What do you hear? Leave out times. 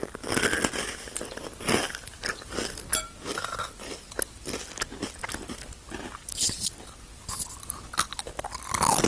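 Close-up chewing of candy into a wired earphone microphone held at the mouth: many irregular short, sharp clicks and mouth noises.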